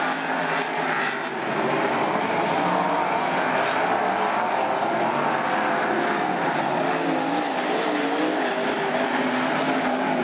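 Several wingless sprint cars' V8 engines running hard at race speed on a dirt oval. It is a loud, continuous blend of engines whose pitch keeps rising and falling as the cars lap.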